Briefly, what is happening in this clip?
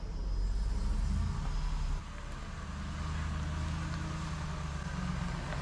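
Engine of a GMC medium-duty chipper truck running as the truck is driven slowly into a shop.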